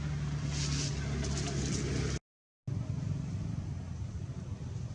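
A steady low hum with a rushing noise over it, broken by a sudden half-second dropout to silence about two and a half seconds in, then going on as a rougher low rumble.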